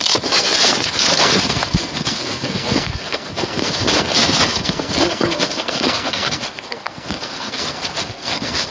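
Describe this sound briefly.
Microphone handling noise.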